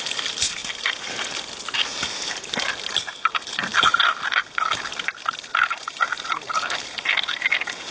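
Water running from a plastic water jug's spigot over hands rubbing sticky clay off a carnelian agate: irregular wet squelching and splashing.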